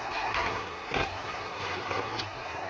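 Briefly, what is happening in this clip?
An engine running steadily, its pitch slowly rising and falling, with scattered knocks and clicks.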